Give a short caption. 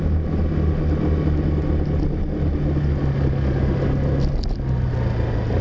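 A car's engine running steadily under road and tyre noise while driving.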